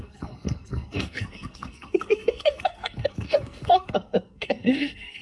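A person laughing in a quick run of short "ha"s, mostly from about two seconds in.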